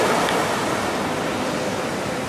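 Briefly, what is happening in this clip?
Small sea waves washing up on a sandy beach.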